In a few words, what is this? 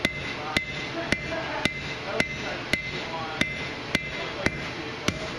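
hammer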